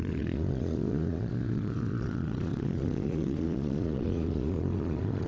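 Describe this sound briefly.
Small single-cylinder pit bike engines racing close by, led by the rider's own bike, its pitch rising and falling again and again as the throttle opens and closes through the corners.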